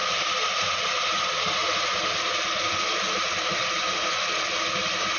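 Vegetable masala frying in an aluminium pressure cooker, a steady sizzle with a faint even hum beneath it.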